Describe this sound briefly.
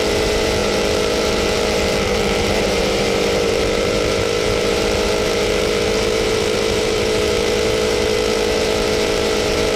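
Sport motorcycle engine running at a steady cruise over a constant rushing noise.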